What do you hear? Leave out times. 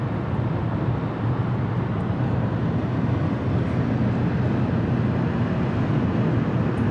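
Steady road noise of a car cruising at highway speed, heard from inside the cabin: tyre rumble and engine hum with no breaks.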